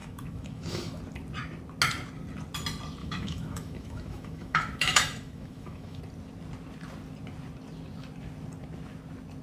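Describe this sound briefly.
Metal spoons and forks clinking and scraping on ceramic plates while eating.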